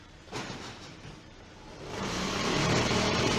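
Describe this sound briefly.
QT6-15 concrete block-making machine working.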